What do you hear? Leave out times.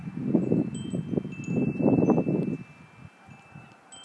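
Chimes ringing with long, clear, overlapping tones at several pitches.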